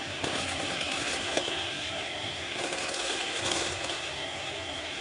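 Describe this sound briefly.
Electric hand mixer running steadily, its twin wire beaters whipping thick cream in a glass bowl.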